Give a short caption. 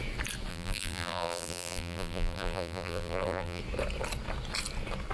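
A person biting and chewing food close to the microphone, with many short crunchy clicks throughout.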